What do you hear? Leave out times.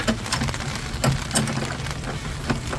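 Irregular metallic clicks and taps of a nut driver and nut at the towing mirror's mounting stud in the door frame, as the nut is started and run onto the stud. A steady low hum runs underneath.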